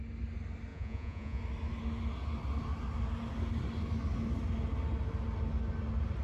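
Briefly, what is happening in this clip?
Freight train on a mountain grade.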